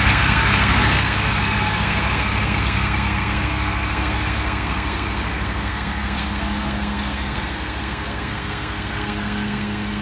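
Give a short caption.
Massey Ferguson 385 tractor's diesel engine running steadily while driving a straw chopper through its PTO.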